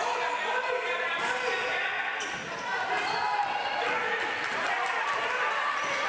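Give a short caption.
Basketball game sounds on a hardwood court: the ball bouncing, short high-pitched squeaks of shoes on the floor, and players and spectators calling out.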